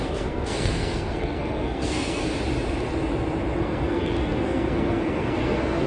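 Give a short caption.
Large diesel coach engine running close by, a steady low drone that slowly grows louder as the bus pulls up to the bay.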